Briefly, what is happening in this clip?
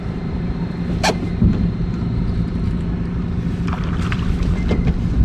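A fishing kayak's electric trolling motor humming steadily under a low rumble of wind on the microphone.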